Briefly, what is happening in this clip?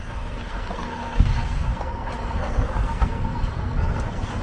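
Wind buffeting the microphone.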